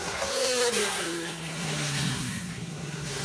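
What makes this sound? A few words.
motorcycle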